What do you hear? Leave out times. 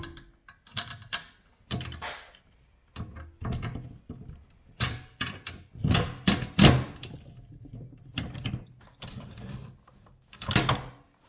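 Irregular metal clunks, clicks and scrapes of a car seat's steel runners being worked onto a swivel seat base during a test fit.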